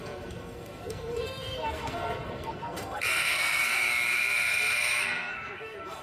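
Gym scoreboard buzzer sounding one steady blast of about two seconds, starting about two and a half seconds in, the usual signal that a timeout is over. Background voices chatter before and after it.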